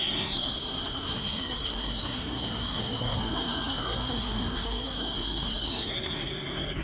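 Domestic canary singing a long, rapid trill held on two high, steady notes for several seconds. It shifts to a slightly lower phrase, then starts again near the end.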